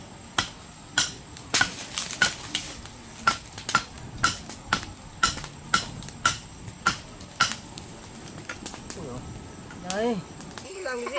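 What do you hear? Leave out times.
Machete chopping into a tree branch.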